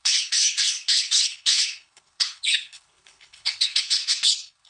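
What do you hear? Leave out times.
A budgerigar chattering close by.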